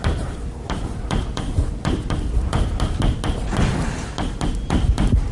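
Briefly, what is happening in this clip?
Chalk tapping on a blackboard while writing.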